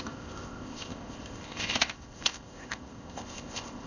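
Cardboard and paper packaging being handled: a few short crinkles and snaps, the loudest cluster about halfway through and another soon after, over a faint steady hum.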